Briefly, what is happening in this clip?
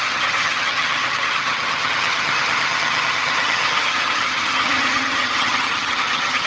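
Freshly overhauled diesel engine of a fire pump running steadily and loudly during a test run.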